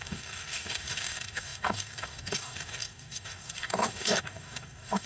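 Metal screw clamps clinking and rattling as they are handled, with scattered light knocks and two sharp ringing metal clanks a little past the middle.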